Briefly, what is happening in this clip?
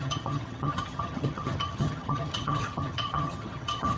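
Wooden pestle and metal spoon knocking, scraping and clinking in a terracotta mortar as shredded green papaya salad is bruised and tossed.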